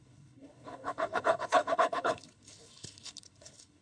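Black pen scratching quickly back and forth on paper along a ruler, thickening a drawn line, for about two seconds, followed by a few faint taps.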